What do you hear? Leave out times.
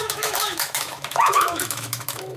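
Thin plastic bottle crackling and clicking as a box-cutter blade is worked through its wall to cut a square opening, a rapid irregular series of small clicks.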